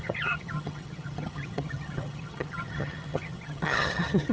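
Japanese quail chicks peeping in a few short falling chirps, with scattered light taps and a brief rustle about four seconds in.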